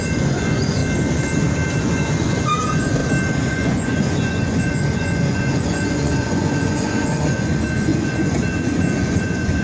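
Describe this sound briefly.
Freight train cars rolling past, a steady rumble of wheels on rail with thin, steady high-pitched tones held above it.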